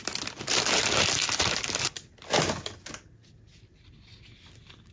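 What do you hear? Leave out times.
Crinkly plastic wrapper of a pack of puffed-rice rolls being handled and torn open.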